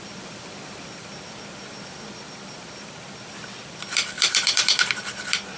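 Quick run of about eight sharp clicks from a makeup brush tapping against an eyeshadow palette as it picks up powder, then one more tap a moment later. The clicks start about three and a half seconds in, after faint room tone.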